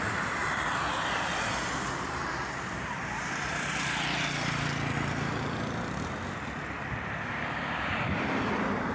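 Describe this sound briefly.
Road traffic: vehicles passing one after another.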